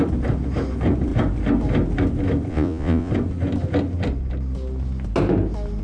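Screwdriver turning a screw out of a plastic bathroom-fan grill: a quick even run of small clicks, about three or four a second, that stops about four seconds in, followed by a single louder click about a second later.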